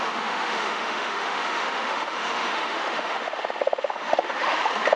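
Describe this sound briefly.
Robinson R22 Beta II helicopter in a low hover-taxi: a steady drone of rotor and engine heard from the cabin.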